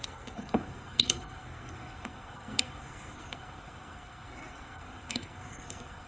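Multimeter test probes clicking and scraping against the metal terminals of an ignition coil pack: a few sharp separate ticks spread over several seconds, the loudest a little under a second in.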